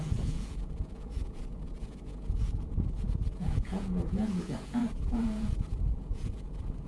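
A woman's voice murmuring softly with a few short wordless sounds, over a steady low background rumble.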